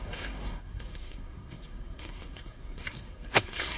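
Plastic gummy-candy packets crinkling and crackling irregularly as they are handled and piled up, with one sharp crackle about three and a half seconds in.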